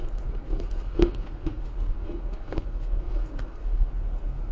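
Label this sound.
chewing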